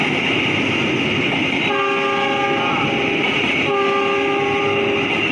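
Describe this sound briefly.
Diesel-electric locomotive and passenger coaches passing slowly, held to about 20 km/h by a speed restriction over new switches and sleepers.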